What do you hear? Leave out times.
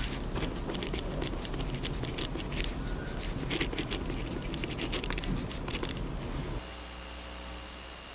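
A pen writing on paper: steady scratching with many small ticks of the tip on the sheet.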